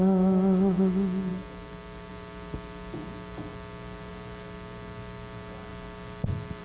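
The last sung note of a worship chorus, held with a slight waver, ends about a second in. After it a steady electrical mains hum from the sound system remains, with one sharp thump near the end.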